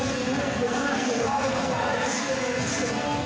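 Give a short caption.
An announcer's commentary over a public-address system, echoing in a large indoor hall, with a background of arena noise.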